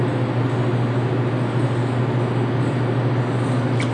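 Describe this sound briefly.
Steady ventilation hum of an air-conditioning unit.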